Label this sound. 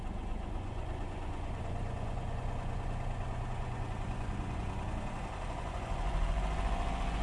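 car engine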